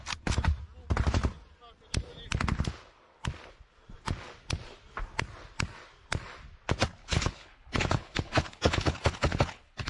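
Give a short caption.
Small-arms gunfire in a firefight.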